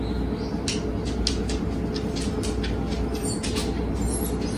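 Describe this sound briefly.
A steady low hum fills the room.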